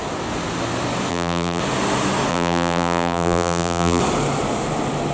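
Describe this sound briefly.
Street traffic with car engines running steadily at low revs.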